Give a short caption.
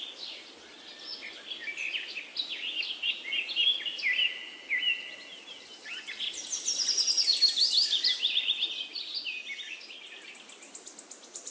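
Birds chirping and singing, with a high insect-like buzz that comes and goes.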